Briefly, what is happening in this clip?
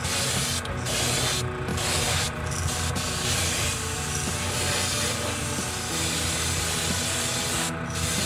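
Airbrush spraying clear coat onto a crankbait: a steady hiss of air and paint, cut by about ten brief pauses as the trigger is let off, over a steady low hum.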